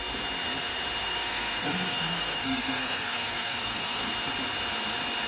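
Cordless drill motor running steadily at one speed, spinning a homemade micro gear pump underwater, with a thin high-pitched whine over the motor noise.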